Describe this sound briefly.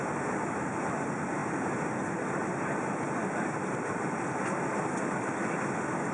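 Steady in-cabin jet noise of a Boeing 757 in flight, engine and airflow rushing together, heard from a seat by the wing.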